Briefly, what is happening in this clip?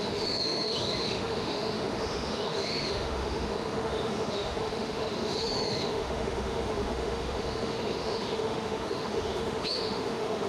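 Small birds calling.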